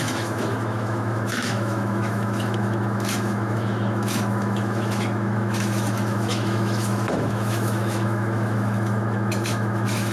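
A steady machine hum, with a few sharp clicks and knocks as a butchering knife works meat off a deer carcass's backbone and ribs.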